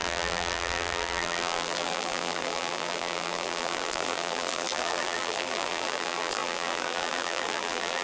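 Shallow mountain stream flowing over rocks, a steady rushing hiss of water. A few sharp ticks stand out in the middle.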